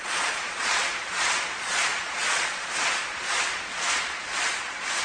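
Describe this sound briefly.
Concert audience applauding.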